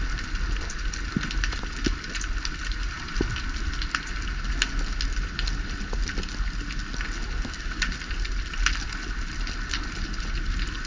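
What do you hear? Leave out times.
Underwater sea ambience through a camera housing: a dense, steady crackle of tiny clicks over a low rumble.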